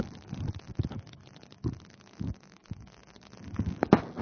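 Handling noise from a handheld camera: irregular low thumps and rubbing on the microphone, with a louder rush of noise near the end.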